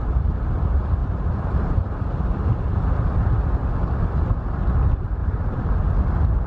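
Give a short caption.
Steady road and wind noise of a car driving at speed, heard from inside the cabin.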